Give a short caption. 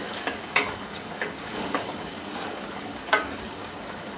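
Chicken and milk gravy sizzling in a pan over a high gas flame while it is stirred, with a utensil knocking against the pan in about six sharp, separate clicks.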